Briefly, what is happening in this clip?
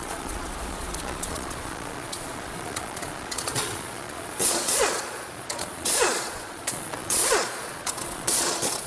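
A wrench undoing the cylinder head bolts of a Hero Passion Pro BS6 engine.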